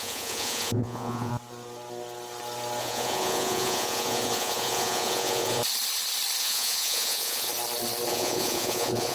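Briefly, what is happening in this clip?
Chicken pieces sizzling in oil in a stainless steel pan, with a steady droning hum of several tones underneath.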